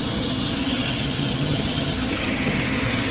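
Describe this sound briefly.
Hot air rework station blowing through a narrow nozzle onto a surface-mount component to desolder it.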